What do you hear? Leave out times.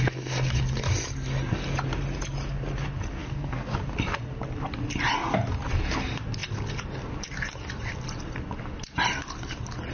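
Crunching and cracking of frozen basil-seed ice being bitten and chewed, a dense run of crackles with three louder bites spread through.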